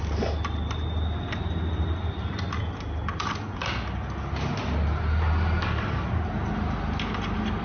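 A handful of sharp clicks and taps from a screwdriver and small parts being handled on a wooden workbench, over a steady low hum.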